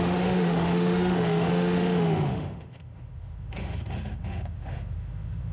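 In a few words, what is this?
SUV engine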